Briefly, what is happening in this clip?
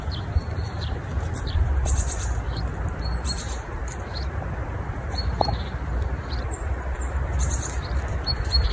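Small birds chirping and twittering outdoors: many short, high calls scattered throughout, over a faint low steady rumble.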